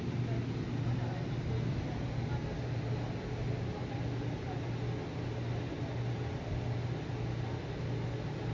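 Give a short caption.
Interior of a light-rail car in motion: a steady low hum and rolling rumble from the train running along the track, with faint passenger voices underneath.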